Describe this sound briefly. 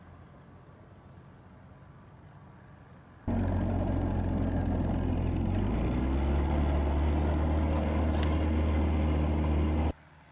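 Small outboard motor running on a bass boat.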